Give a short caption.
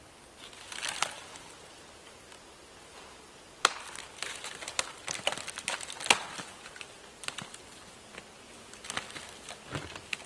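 Dry branches and twigs of a fallen dead pine snapping and crackling as the trunk is lifted and dragged over the forest floor. The cracks come in two busy runs, with a brief rustle of footsteps before them.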